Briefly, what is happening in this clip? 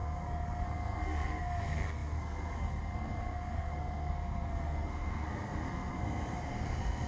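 Blade 450 X electric RC helicopter in flight: the brushless motor and rotor head give a steady whine with a low rotor hum beneath, the pitch dipping slightly now and then as the throttle and blade pitch change.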